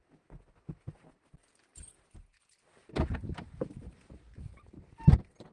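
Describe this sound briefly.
Keys jangling on a key ring while a person walks. A front door is handled.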